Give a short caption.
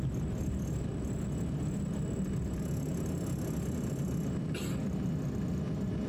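Embraer E170 cabin during takeoff: the jet's GE CF34-8E turbofans running steadily at high thrust, with runway rumble and rattling that fades away as the aircraft lifts off into the climb.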